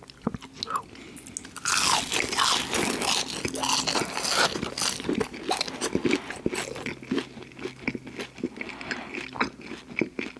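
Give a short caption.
Close-miked chewing of McDonald's french fries, with wet mouth clicks and smacks.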